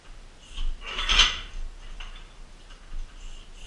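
A kick landing hard on a car tyre mounted on a boxing stand weighted to 100 kg, one loud impact about one and a half seconds in, with smaller knocks from the stand and swinging tyre around it.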